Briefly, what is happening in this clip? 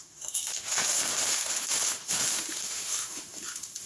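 A large clear plastic bag of popcorn crinkling and rustling as a hand rummages in it, in several loud spells, mixed with the crunch of popcorn being chewed.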